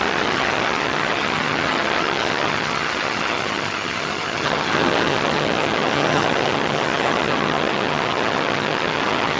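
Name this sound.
surf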